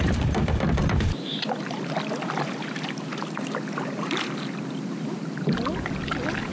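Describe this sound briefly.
Irregular knocks, clatters and rustling from a catch of mackerel and fishing tackle being handled on a plastic fishing kayak.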